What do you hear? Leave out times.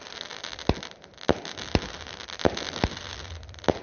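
True North Fireworks 'Two-Four' cake firing.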